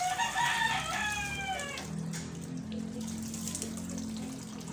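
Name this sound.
rooster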